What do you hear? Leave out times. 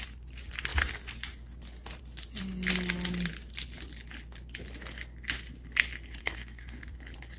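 Stiff iridescent plastic sheet being folded and pressed into a metal purse frame, making short irregular crackles and clicks.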